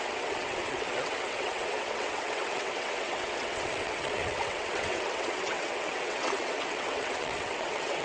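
Shallow river water flowing and rippling over a gravel bed, a steady rush with no pauses.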